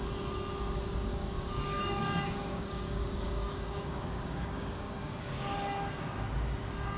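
CNC router machine running with a steady whine over a low rumble. Short, louder whines come about two and five and a half seconds in.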